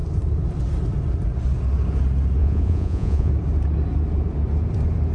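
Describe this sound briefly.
Steady deep rumble of a road vehicle on the move, heard from on board.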